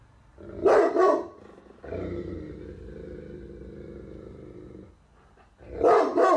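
Black Russian Terrier barking in deep double barks, once about half a second in and again near the end, with a low growl of about three seconds between them. It is alert barking at something out of sight.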